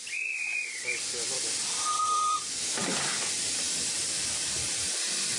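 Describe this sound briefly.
Miniature live-steam locomotive modelled on a Midland 4-4-0 Compound.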